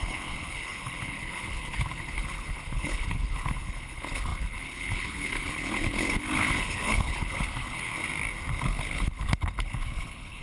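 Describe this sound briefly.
Motocross dirt bike engine heard from the handlebars while riding a track lap.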